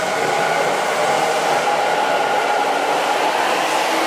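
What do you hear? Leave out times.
Tokyu 5000 series electric train pulling into the station alongside the platform.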